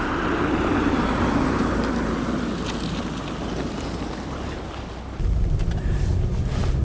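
Outdoor background noise with wind on the microphone. About five seconds in, it gives way suddenly to a car's engine and road rumble heard from inside the cabin while driving.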